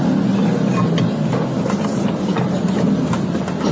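Scattered light clicks and taps as parts and wiring are handled in a car's engine bay, over a steady low hum.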